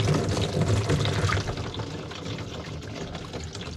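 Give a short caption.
Several knocks and clatters as the kitchen sink's drain pipe is handled.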